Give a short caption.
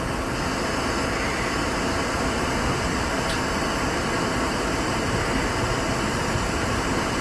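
Steady rushing noise of a glassworking torch burning with its flame turned up large to melt a big gather of glass.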